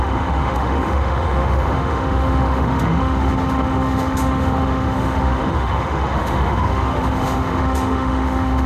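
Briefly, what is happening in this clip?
Running noise heard inside a JR East E721 series AC electric multiple-unit train at speed.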